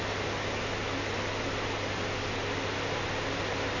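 A steady low hum with an even hiss over it, unchanging throughout: steady machine background noise, such as a running air conditioner or fan.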